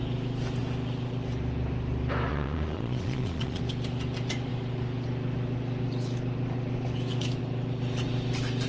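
A steady low machine hum, with a few faint scrapes and taps as a long knife slices a large king mackerel's fillet away from the backbone.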